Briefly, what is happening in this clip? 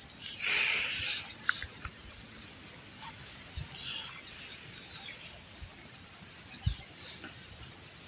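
Insects chirring in a steady high-pitched drone, with scattered faint taps and brief rustles over it.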